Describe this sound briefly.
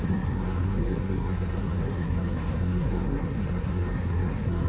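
Helicopter cabin noise in flight, heard from inside a Brazilian Air Force helicopter: a loud, even drone with a few steady whining tones above it, unchanging throughout.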